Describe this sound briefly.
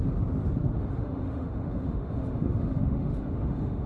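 Steady wind rush over the microphone of a camera mounted low on a moving bike, with a low rumble of tyres on the asphalt.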